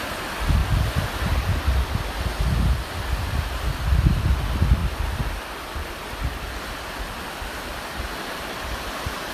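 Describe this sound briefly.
Wind buffeting the microphone over a steady wash of surf.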